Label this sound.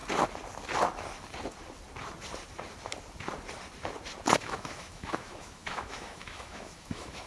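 footsteps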